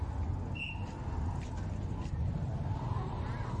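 Outdoor urban ambience with a steady low rumble of traffic. A short high squeak comes about a second in.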